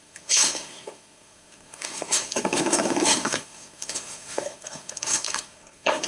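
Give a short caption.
Hand ratchet wrench with a 13 mm 12-point socket loosening a hub-to-knuckle bolt.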